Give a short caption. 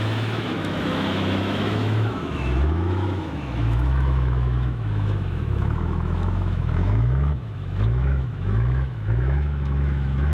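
A 4WD ute's engine labouring up a steep, rutted dirt climb.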